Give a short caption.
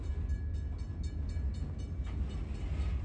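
Empty covered hopper cars of a long freight train rolling past close by.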